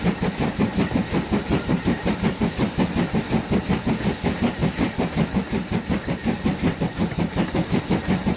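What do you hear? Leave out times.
GWR 56xx class 0-6-2 tank engine's two-cylinder steam exhaust beating in a fast, even rhythm as it hauls the train under way, heard from a coach behind with a steady hiss.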